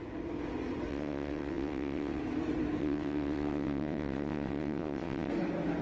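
Steady low mechanical hum with a constant drone, slowly growing louder.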